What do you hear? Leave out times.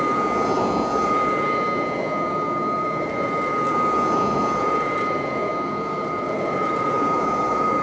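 Kirby Classic 1CR upright vacuum running with a steady high-pitched whine, pushed back and forth over a rug.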